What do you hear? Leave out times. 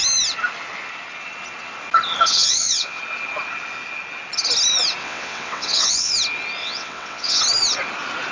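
Wood duck calling.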